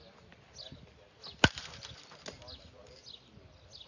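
A baseball bat cracks against a pitched ball once, sharply and loudly, with a brief ring, and a fainter knock follows about a second later. Birds chirp in the background.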